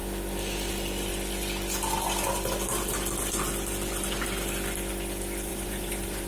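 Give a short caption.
Coffee poured from a glass French press into a mug.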